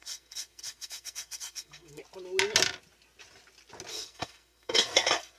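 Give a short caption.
Cucumber being shredded on a plastic julienne slicer.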